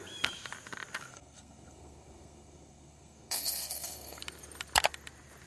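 Chain-link disc golf basket struck by a putted disc: a sudden metallic jangle of the chains about three and a half seconds in, dying away, followed by a sharp clank about a second and a half later.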